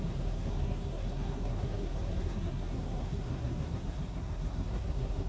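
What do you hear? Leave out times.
Stock 327 small-block Chevrolet V8, fitted with a new Edelbrock carburetor, idling steadily while its base idle speed screw is being set.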